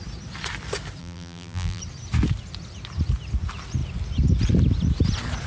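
Western grey kangaroo growling at another kangaroo in a confrontation: low, guttural bouts, one about halfway through and a longer run near the end. Faint bird chirps sit above.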